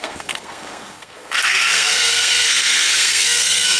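Venom Micro Troop Transporter, a tandem-rotor micro RC helicopter, spinning up its rotors. After a few faint clicks, the motors start suddenly about one and a half seconds in with a rising whine. It settles into a steady high whine as the helicopter lifts off.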